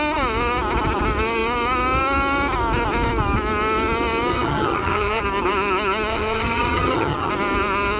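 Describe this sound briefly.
Chinese 125cc four-stroke dirt bike engine running hard on a trail ride, its pitch rising and falling constantly with the throttle and gear changes.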